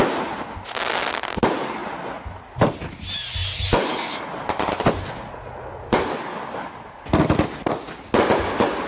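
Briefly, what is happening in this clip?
Fireworks going off: a rapid series of sharp bangs and crackles.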